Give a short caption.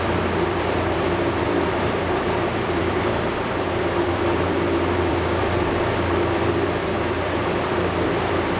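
BMW B58 turbocharged inline-six with a catless downpipe and stock exhaust, running at a constant speed on a chassis dyno: a steady drone that holds one pitch, with no rev rise.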